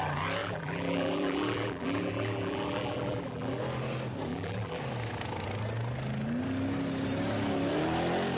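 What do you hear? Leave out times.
Trophy Truck Spec off-road race trucks passing at speed on a dirt course, their engines revving so the pitch rises and falls over and over as they accelerate and lift.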